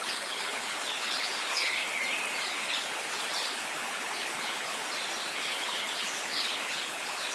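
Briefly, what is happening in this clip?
Steady rush of flowing water, with small birds chirping and giving fast trills over it again and again.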